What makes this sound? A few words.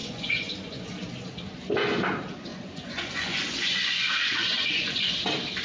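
frying oil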